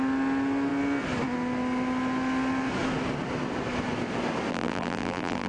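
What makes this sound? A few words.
motorcycle engine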